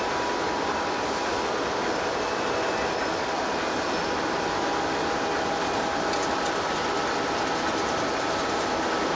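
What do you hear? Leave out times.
Facial tissue production line machinery running.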